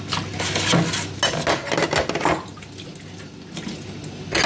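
Dishes and utensils clinking and knocking against each other and a stainless steel sink as they are washed by hand, a string of irregular clatters with a louder cluster near the end, over some running and splashing water.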